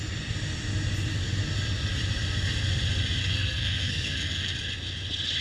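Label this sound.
passenger train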